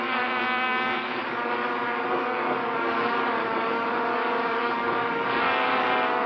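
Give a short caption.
Drone's electric motors and propellers buzzing as heard from its onboard camera, the pitch rising and falling as the throttle changes.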